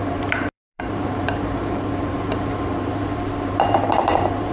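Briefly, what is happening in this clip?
Spatula scraping thick chocolate cake batter out of one stainless steel bowl into another.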